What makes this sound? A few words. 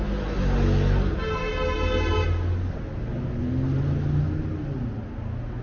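street traffic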